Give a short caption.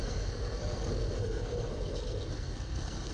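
Racing kart engine running at race pace, heard from on board, its pitch rising and falling as the kart brakes and accelerates through the corners, over a constant low rumble.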